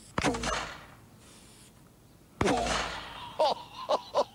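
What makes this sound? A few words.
potato cannon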